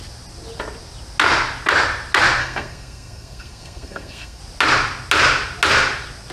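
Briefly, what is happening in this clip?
Hammer blows on a wooden block held against a steel rack frame, knocking apart the frame members whose welds have been ground out.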